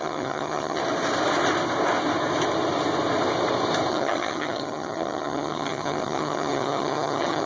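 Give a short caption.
Caterpillar tracked excavator's diesel engine running steadily under load as its bucket tears into a house, with wood cracking and debris crashing down at irregular moments.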